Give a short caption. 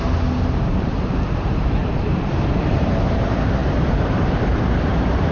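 Road traffic at a city intersection.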